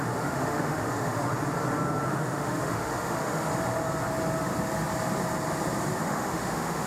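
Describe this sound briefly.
Diesel trains at a station.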